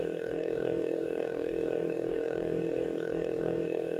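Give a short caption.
Loud, steady electrical hum, a buzzing drone that holds one unchanging pitch with no breaks. It fills the gap where the speech cuts off and the picture freezes, which points to a recording or playback glitch.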